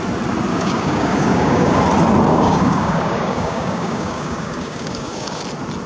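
A motor vehicle passing; its noise swells to a peak about two and a half seconds in and then fades.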